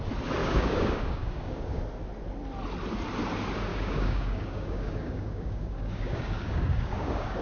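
Small sea waves washing up onto the beach, swelling and fading in three surges, over a steady low rumble of wind on the microphone.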